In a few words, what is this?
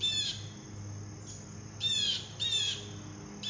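blue jay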